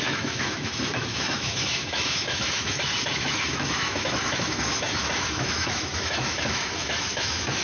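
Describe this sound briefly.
Freight train wagons rolling past, their steel wheels clacking over the rail joints in a steady, rapid run of clicks over a low rumble.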